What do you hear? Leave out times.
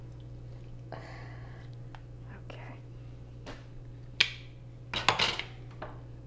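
Kitchen utensil handling: a handheld lever citrus squeezer pressing a lime half.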